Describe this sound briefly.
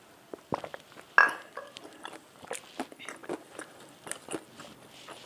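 A person chewing and biting food.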